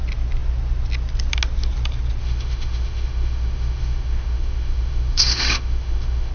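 Small clicks and scrapes of a precision screwdriver and gloved fingers on the metal brackets inside an iPhone 6s Plus, with one longer scrape a little past the middle, over a steady low hum.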